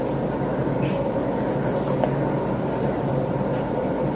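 A stylus dragging in faint, soft strokes across a tablet's glass screen, over a steady low hum.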